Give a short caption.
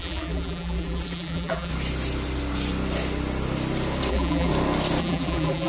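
Water running from an outdoor tap and splashing as hands wash things in a plastic basket.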